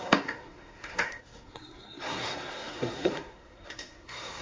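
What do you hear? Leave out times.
Cordless drill-driver running in three short bursts as it backs out the rear-panel screws of an amplifier's metal case.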